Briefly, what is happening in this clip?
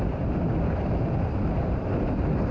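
Motorcycle riding at speed: steady rush of wind and engine drone.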